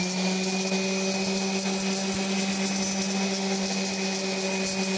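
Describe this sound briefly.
Electric palm sander running steadily, sanding and rounding over the edges of a small pine 2x4 block.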